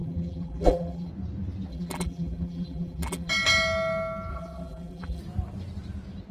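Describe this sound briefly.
A steady low hum.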